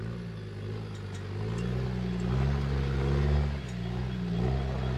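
Land Rover Discovery's engine working under load as the 4x4 crawls over a rock step, the revs rising about two seconds in, dropping briefly near four seconds, then picking up again.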